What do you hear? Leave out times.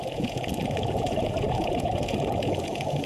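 Muffled underwater sound through a camera housing: a scuba diver's regulator breathing.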